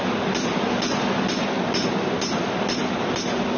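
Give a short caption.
Hand hammer striking a tapered cutter that is being driven through red-hot medium-carbon steel to slit the eye of a hammer head.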